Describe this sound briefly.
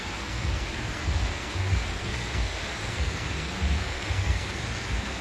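Heavy rain falling, a steady even hiss, with irregular low rumbles underneath.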